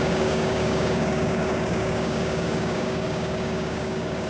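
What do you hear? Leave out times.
Steady drone of a light aircraft's engine and propeller in flight.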